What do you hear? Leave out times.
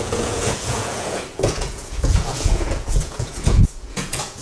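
Cardboard packaging of a boxed fridge being opened and handled: scraping and rustling of cardboard, with a few dull thumps.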